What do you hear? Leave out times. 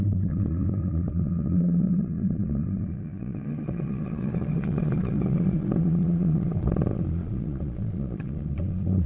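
Trike rolling along a wet paved path, a steady low rumble.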